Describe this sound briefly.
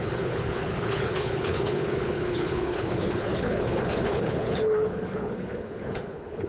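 A PCC streetcar pulling away and rolling close past, its steel wheels rumbling along the rails with scattered clicks from the track.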